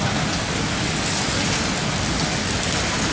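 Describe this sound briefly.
Steady outdoor noise: an even hiss over a low rumble, with a few faint clicks and no distinct event.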